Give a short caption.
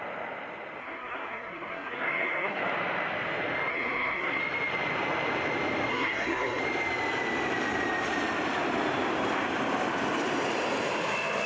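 Boeing 747-400 on final approach with gear down, its four Pratt & Whitney PW4056 turbofans making a steady jet roar.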